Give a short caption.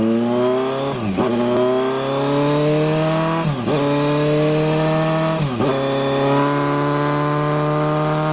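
Kawasaki Z900's inline-four engine running through an SC Project 4-2-1 full titanium exhaust system.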